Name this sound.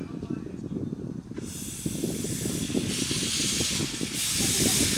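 steam locomotive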